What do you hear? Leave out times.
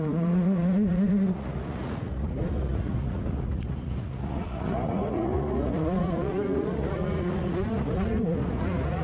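2021 Yamaha YZ125 two-stroke motocross engine revving hard and changing gear as it races around a dirt track, its pitch rising and falling again and again.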